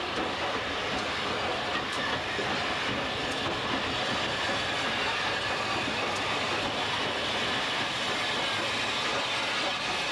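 Steam train hauled by tank engine 600 "Gordon" running past at close range: a steady mix of the engine's steam hiss and the coaches' wheels rolling over the track, with a few faint clicks from the rail joints.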